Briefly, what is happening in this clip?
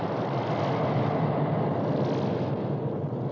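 Dense, steady noise from an experimental noise cassette track.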